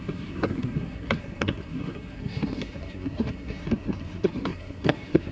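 Irregular knocks, clicks and rustling of hands and tools handling things in a car's trunk beside the 12-volt battery, over a steady low hum.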